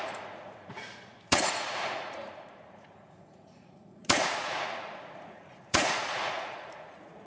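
Four loud pistol shots fired at an uneven pace, about one and a half to three seconds apart, with a fainter bang just before the last. Each shot leaves a long echo dying away.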